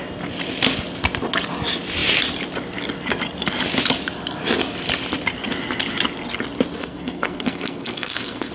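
Close-up eating-show sounds: fingers rummaging through a saucy seafood boil of crab legs, shrimp, corn and potatoes, giving scattered wet clicks, crunches and mouth sounds. Near the end come three short hummed voice sounds.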